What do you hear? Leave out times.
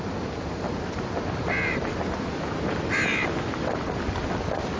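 A steady wash of sea surf.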